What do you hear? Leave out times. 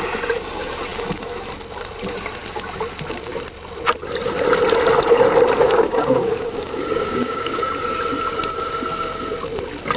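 Scuba diver breathing through a regulator underwater.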